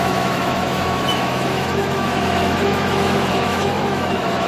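Tractor engine running steadily under load while pulling a disc harrow through the soil.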